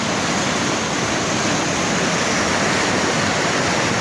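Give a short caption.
Floodwater rushing fast and churning through a walled river channel: a steady, unbroken rushing noise.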